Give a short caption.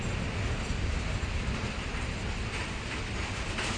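Freight train of open wagons behind an ET22 electric locomotive rolling past.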